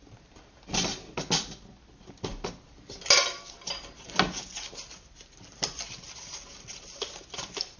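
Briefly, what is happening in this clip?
Irregular metallic clicks, taps and scrapes as yellow nonmetallic cable is worked into the sheet-metal junction box of a remodel recessed can light.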